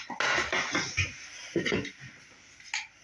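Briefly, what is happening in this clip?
Hard plastic hair tools, a paddle hairbrush and a hair straightener, being handled, set down and picked up.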